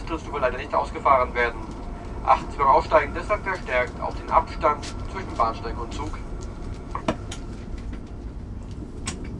28.10.2008 20:00 ICE Köln -> Berlin